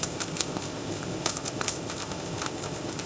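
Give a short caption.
Caribbean spiny lobster tail shells clicking and crackling as they are handled and twisted on a wooden cutting board.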